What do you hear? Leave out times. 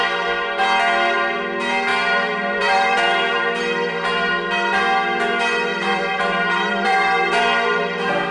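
Full peal of four bronze church bells tuned d', f', g' and b', cast by Junker of Brilon, swinging and striking in quick, overlapping strokes, heard up close inside the bell tower.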